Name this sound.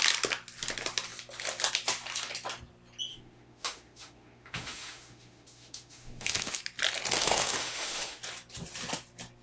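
microwave oven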